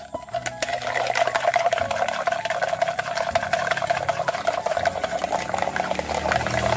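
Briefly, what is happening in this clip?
A plastic spoon stirring a drink in a plastic cup, clicking and scraping quickly against the sides.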